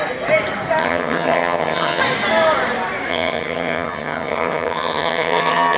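A basketball bouncing on a hardwood gym floor during play, among the shouts and chatter of players and spectators in a reverberant gym.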